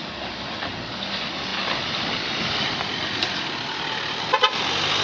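Isuzu Traga box truck climbing a rough broken-surface incline and passing close by, its engine and tyres growing steadily louder as it nears. Near the end a vehicle horn gives two short toots.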